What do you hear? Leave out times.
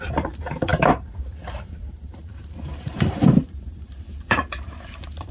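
Brushwood fire in a clay firebox crackling and popping in scattered snaps, with dry twigs rustling and snapping as they are pushed into the flames by hand.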